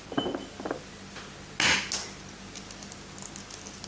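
An egg lifted out of a ceramic ramekin with a light clatter, then one sharp crack a little under two seconds in as the shell is rapped against a hard edge to break it, followed by a smaller tap.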